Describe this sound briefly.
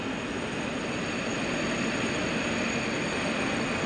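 TGV double-deck high-speed trains rolling slowly through the station: a steady loud rumble of wheels with high-pitched wheel squeal.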